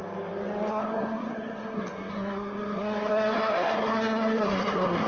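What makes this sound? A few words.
rally car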